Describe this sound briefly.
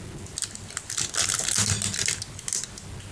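Clear plastic packaging crinkling as it is handled: faint.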